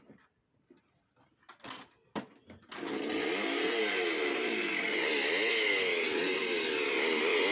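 A couple of sharp knocks, then a chainsaw starts running about two and a half seconds in and keeps going, its pitch swinging up and down as it revs.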